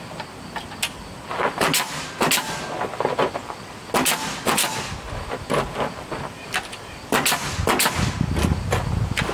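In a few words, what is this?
nail gun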